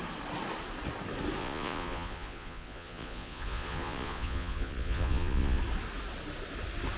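Ocean surf washing in along the beach, with wind buffeting the microphone in gusts, strongest about five and a half seconds in.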